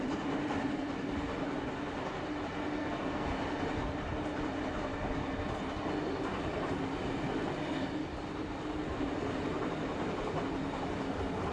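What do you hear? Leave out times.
Carriages of a heritage train hauled by steam locomotive 3801 running along the line, heard from an open carriage window: a steady, loud rumble of wheels on rail with clickety-clack over the rail joints.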